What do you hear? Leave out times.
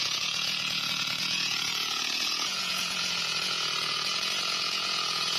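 Stihl MS 382 two-stroke chainsaw cutting through a wadang log at high revs.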